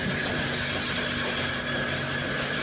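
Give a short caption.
Automatic milking robot running under a cow: a steady mechanical hum with a faint hiss.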